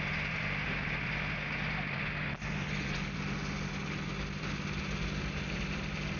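Machinery running steadily with a low, even hum, unbroken apart from a brief dip about two seconds in.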